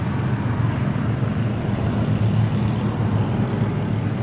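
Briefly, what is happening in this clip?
A motor vehicle engine running nearby.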